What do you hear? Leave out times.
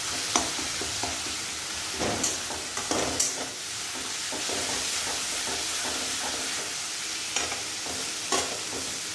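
Onion-tomato masala sizzling in oil in a metal kadai as it is stirred, with a steady frying hiss and a spatula scraping and knocking against the pan at irregular moments.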